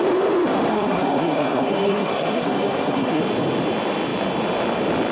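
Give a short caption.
Stretched Align T-REX 600 electric RC helicopter (12S brushless motor, 690 mm blades) in flight, heard from a camera slung under it: a steady high motor and gear whine over continuous rotor noise.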